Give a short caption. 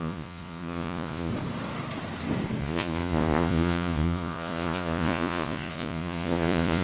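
Off-road side-by-side's engine revving up and down under load as it climbs a rocky obstacle, with a few sharp knocks along the way. The CVT belt is worked hard enough that the rider calls it burning belts.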